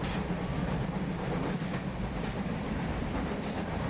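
Moving passenger train heard from inside the carriage: a steady, loud low rumble of the wheels running on the track.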